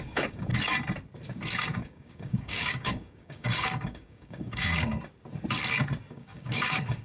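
Hand socket ratchet clicking in back-and-forth strokes, about one a second, eight times, as the bolts of a four-piston brake caliper are tightened.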